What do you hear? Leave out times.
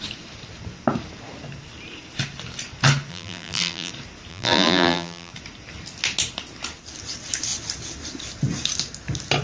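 Knife cutting up a raw whole chicken on a wooden chopping board: scattered soft cuts, clicks and knocks of the blade and the meat being handled.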